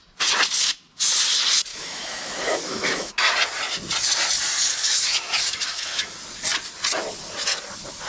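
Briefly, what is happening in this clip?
Compressed-air duster spraying, blowing dust out of a computer's optical drive and tower case: four short blasts of hiss.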